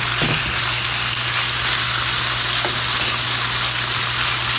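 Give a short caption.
Raw cubed chicken sizzling in hot oil in a nonstick skillet.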